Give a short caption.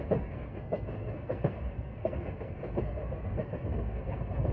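Indian Railways ICF passenger coach running along the track: a steady rumble of wheels on rail with constant rapid clicking and clacking.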